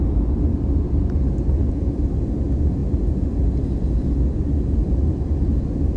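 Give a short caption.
Airbus A320neo engine and airflow noise heard from a cabin seat beside the wing during the climb after take-off: a loud, steady, deep drone.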